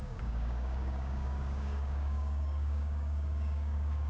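Fishing boat's engine running steadily under way, a loud, even hum with a brief dip about a quarter second in.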